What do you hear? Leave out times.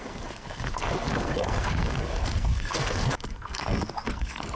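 Small birds chirping in short, high, repeated phrases.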